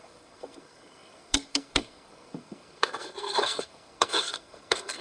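Metal cutlery clinking and scraping on dishes: a few sharp clinks, then a second or so of rough scraping about three seconds in, then more clinks.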